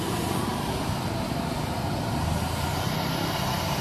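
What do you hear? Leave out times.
Seafood deep-frying in a large wok of hot oil: a steady sizzle over the low roar of the gas burner beneath.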